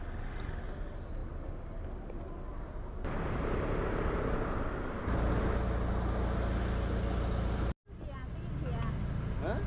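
Motor scooter and street traffic noise with a heavy low rumble, in short clips joined by abrupt cuts, with a brief dropout about seven and a half seconds in.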